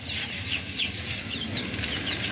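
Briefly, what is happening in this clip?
Young domestic chicks peeping.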